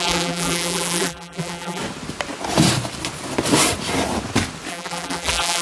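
Rustling and a series of light knocks and clicks as a cardboard box of porridge oats is taken out and handled.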